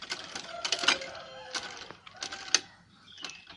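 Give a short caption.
Manual treadle sewing machine running on its freshly rejoined drive belt.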